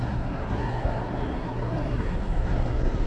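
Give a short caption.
Steady, gusty low rumble of wind buffeting the microphone on an open cruise-ship deck, mixed with the ship's own running noise.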